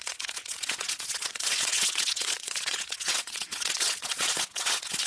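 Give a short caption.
Clear plastic bag crinkling and crackling continuously as hands pull at its sealed top to open it.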